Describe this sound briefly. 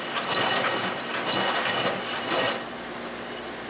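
Miele Touchtronic W3033 front-loading washing machine filling: water hisses steadily as it sprays into the turning drum.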